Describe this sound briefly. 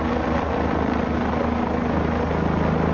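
A light helicopter flying overhead, running steadily with a fast low pulsing from the rotor and a thin high whine.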